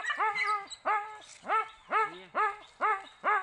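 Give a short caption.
Leashed hunting dog barking.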